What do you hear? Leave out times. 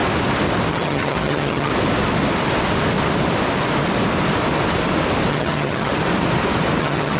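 A river rushing.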